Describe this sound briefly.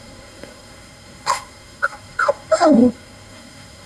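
Three-week-old puppies whimpering and whining: a few short high cries, the last sliding down in pitch.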